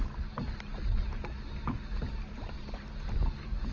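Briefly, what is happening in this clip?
Small waves lapping and slapping against a fishing boat's hull in uneven swells.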